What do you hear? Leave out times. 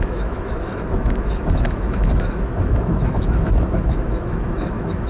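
Steady road noise inside a moving car: tyres on asphalt and engine rumble at highway speed, with scattered small clicks or rattles.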